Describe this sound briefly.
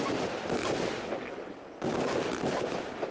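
Kracherblitz fireworks cake firing shot after shot: launch pops and crackling bursts in dense volleys, with brief lulls between them.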